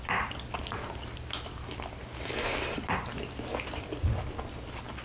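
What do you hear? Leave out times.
Chopsticks and a spoon clinking and scraping against a ceramic bowl as rice, beef and egg are mixed and scooped.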